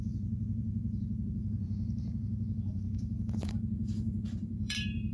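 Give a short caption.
1994 Encon 36-inch ceiling fan running with a steady low motor hum that pulses evenly.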